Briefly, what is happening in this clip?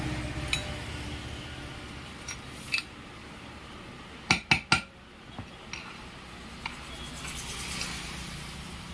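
Scattered metal clinks and taps as a small bearing puller is handled and turned on a ceiling fan's aluminium end shield, over a steady low hum.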